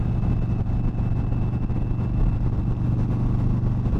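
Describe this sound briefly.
2022 Indian Chief Bobber Dark Horse's Thunderstroke 116 V-twin running steadily at highway cruise through its stock exhaust, under steady rushing wind noise.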